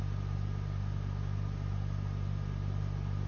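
A steady low hum with faint background hiss, unchanging throughout.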